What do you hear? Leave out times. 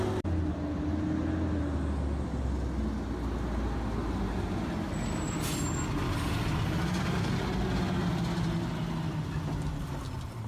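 Natural-gas engine of a 2013 Mack LEU garbage truck pulling up, its pitch rising and falling.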